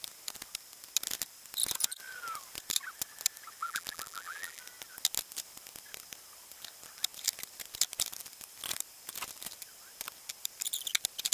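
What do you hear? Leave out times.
Hand tools working electrical wire on a wooden workbench: pliers and cutters snipping and stripping the insulated wiring of a dismantled fan heater, in a busy run of sharp clicks, snips and small clatters.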